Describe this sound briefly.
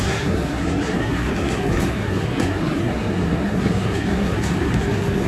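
Fine steel nib of a Jinhao 51A fountain pen scratching faintly across ruled notebook paper as words are written, over a steady low hum.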